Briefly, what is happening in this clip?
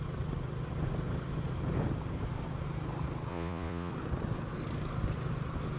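Motor scooter's engine running steadily while riding along a city street, with road and wind noise and other traffic around it.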